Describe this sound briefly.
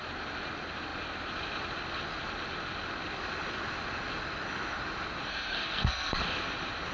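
Steady wind and road noise from a moving vehicle, picked up by a mounted camera.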